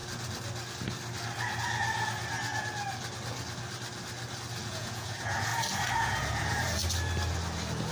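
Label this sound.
rooster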